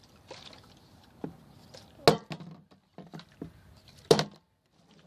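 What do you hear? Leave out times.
Partly filled plastic water bottle being flipped and landing on a wooden deck, with water sloshing inside between throws.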